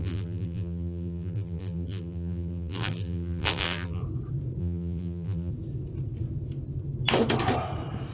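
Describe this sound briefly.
Plastic snap clips of a Lenovo ThinkPad T15's bottom cover clicking loose as a plastic pry tool is worked along the edge.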